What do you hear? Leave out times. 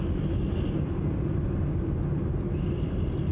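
Car driving through city streets: a steady low rumble of engine and road noise.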